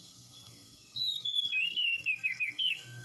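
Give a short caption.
Oriental magpie-robin (kacer) singing.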